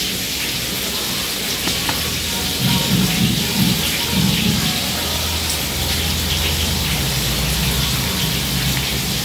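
A steady low rumble with a hiss of noise over it, swelling louder a few times in the middle.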